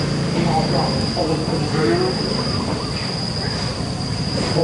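A cricket trilling steadily on one unbroken high note, over a low background hum.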